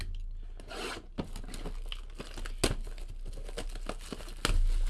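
Plastic shrink wrap being torn and peeled off a sealed trading card box, crinkling and crackling in irregular snaps, with one sharper snap near the end.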